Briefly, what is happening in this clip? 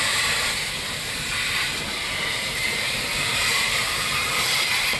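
CNC plasma cutter torch cutting metal sheet: a loud steady hiss of the arc and its air flow. The hiss swells and falls back in three long spells.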